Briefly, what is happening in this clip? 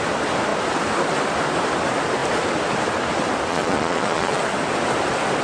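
Small waterfall, white water rushing over and between boulders in a steady, even roar with no breaks.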